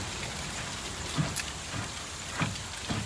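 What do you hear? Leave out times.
A few scattered light knocks and clunks of metal being shifted by hand.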